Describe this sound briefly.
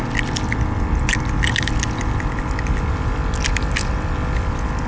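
Low, uneven wind rumble on the microphone with scattered sharp clicks and knocks of gear being handled in a kayak.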